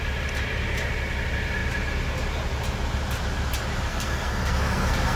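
Diesel semi-truck engine idling with a steady low rumble, growing louder toward the end, with scattered sharp clicks.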